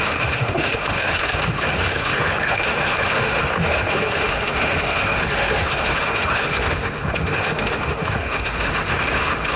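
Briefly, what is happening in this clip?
Zwartbles sheep eating feed nuts from a metal trough right at the microphone: a steady dense crunching and chewing, scattered with sharp clicks and knocks of muzzles and feed against the trough.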